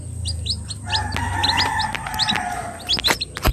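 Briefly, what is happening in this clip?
Young chicks peeping constantly in short, high cheeps.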